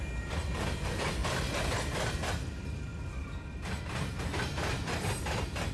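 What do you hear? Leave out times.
Freight train of covered hopper cars rolling past close by: a steady rumble with continual clacking of wheels over the rail joints.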